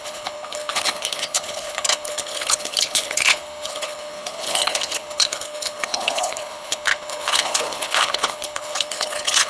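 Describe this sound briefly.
Scattered clicks, taps and clatter of tools and metal signs being handled and hung on a plywood shop wall.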